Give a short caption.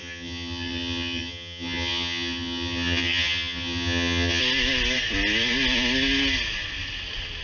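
KTM 300 two-stroke single-cylinder dirt bike engine being ridden, its pitch rising and falling again and again as the throttle is opened and rolled off, over a steady rumble and hiss with some clatter from the bike.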